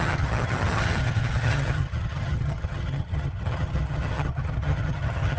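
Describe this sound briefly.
Mahindra Bolero SUV driving at road speed, heard from inside the cabin: a loud, steady deep rumble of engine and tyres with wind noise.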